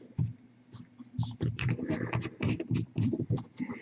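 A single knock, then a quick, irregular run of small clicks and taps from small objects being handled on a painting desk, over a low steady hum.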